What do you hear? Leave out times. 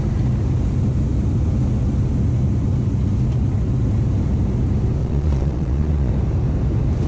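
Light aircraft's engine and propeller droning steadily and loudly in flight, a low hum over a constant rush of air.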